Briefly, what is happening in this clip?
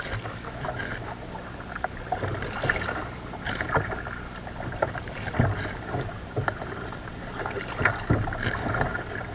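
Double-bladed paddle stroking through lake water.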